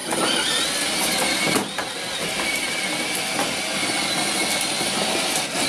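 Battery-powered ride-on toy car starting off and driving across paving slabs: its small electric motor and gearbox whining steadily, with its hard plastic wheels rolling on the stone. A single sharp knock about one and a half seconds in.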